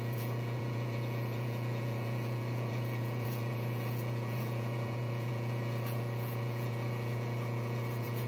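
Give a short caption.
Manual lathe running with a steady hum as a Scotch-Brite pad is held against the spinning knurled steel shaft to polish the knurls and clear away the chips.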